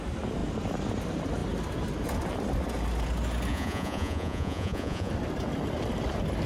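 City street ambience: a steady wash of traffic noise, with a low rumble of passing vehicles growing louder about two and a half seconds in.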